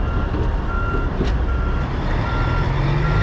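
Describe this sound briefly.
Diesel engines of Kenworth dump trucks running at a paving job.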